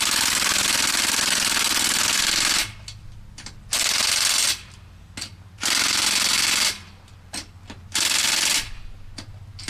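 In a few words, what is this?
impact wrench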